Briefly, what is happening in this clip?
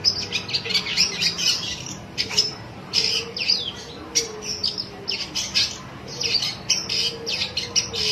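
Long-tailed shrike (pentet) chattering: a dense, continuous stream of short, sharp, high notes, the challenge calling of a bird seeking a rival.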